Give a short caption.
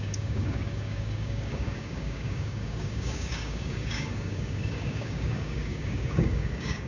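Car rolling slowly in low gear, heard from inside the cabin: a steady low engine and tyre rumble.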